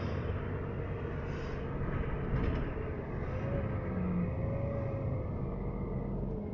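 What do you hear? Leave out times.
City bus cabin while riding: steady engine and drivetrain rumble.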